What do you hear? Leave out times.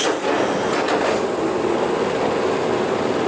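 Onboard sound of a Toyohashi Railway 1800 series electric train: a steady hum with bursts of compressed-air hissing.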